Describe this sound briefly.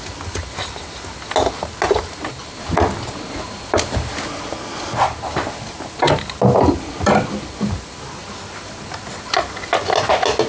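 Irregular clicks, taps and light plastic-and-metal knocks of hands handling the ignition coils, connectors and small nuts on a BMW M62 V8's cylinder head, with no engine running.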